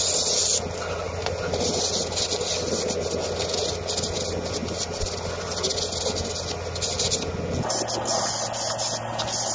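Aerosol brake cleaner spraying onto a car's brake disc and hub in short hissing bursts: one at the start lasting under a second, then a run of several quick bursts near the end.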